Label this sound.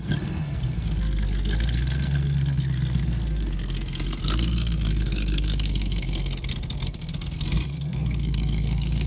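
car engine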